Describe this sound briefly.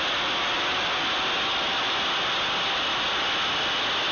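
Loud steady jet-like roar of an engine running on a thrust test stand, held at a constant output. Faint whistle tones drift slowly upward in pitch underneath the roar.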